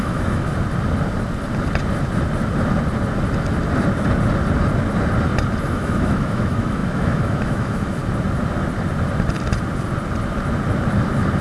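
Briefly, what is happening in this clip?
Wind rushing over the microphone and tyre noise on a bicycle speeding downhill on asphalt, a steady rush throughout.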